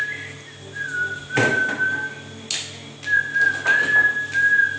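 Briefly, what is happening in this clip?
A person whistling a wavering tune, with short breaks between phrases. A few sharp clunks of handling come through.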